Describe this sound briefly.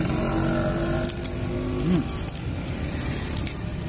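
Road traffic: a vehicle engine running steadily.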